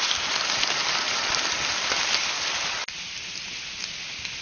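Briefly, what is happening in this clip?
Oil sizzling in a frying pan as sliced onion, peppers and ham are stir-fried, with light ticks of the spatula against the pan. It cuts off suddenly to near quiet with a single sharp click.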